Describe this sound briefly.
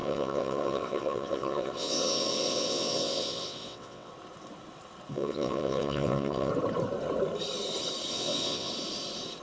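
Scuba diver breathing through a regulator, heard through an underwater camera housing.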